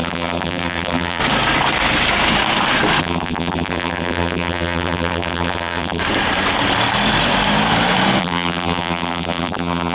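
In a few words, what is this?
passing traffic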